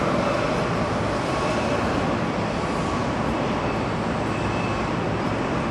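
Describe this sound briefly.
Passenger trains rolling slowly over the points and crossings of a station approach, a steady rumble of wheels.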